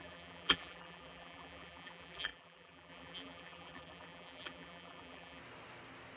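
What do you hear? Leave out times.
Hand tools clinking as a hammer, a center punch and a socket are picked up and set against a metal housing: a few sharp, separate clicks.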